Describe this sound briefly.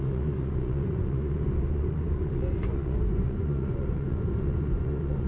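Airbus A220 cabin noise on descent: the Pratt & Whitney PW1500G geared turbofan engines and the airflow make a steady, loud low rumble.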